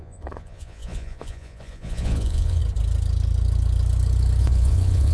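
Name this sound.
rumble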